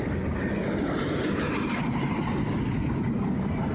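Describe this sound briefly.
Intermodal freight cars rolling past close by: a loud, steady rumble of steel wheels on rail, with a wavering high squeal from the wheels coming and going.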